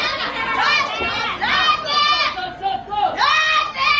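Several high-pitched women's voices yelling and shouting over one another during a women's pro wrestling bout, with a brief lull about three seconds in.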